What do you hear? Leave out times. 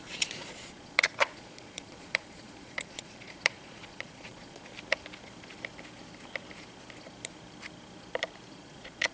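Small Phillips screwdriver working the screws out of the plastic underside of a Logitech MX-518 mouse: scattered, irregular light clicks and ticks from the driver tip and the handled plastic shell, over a steady low hum.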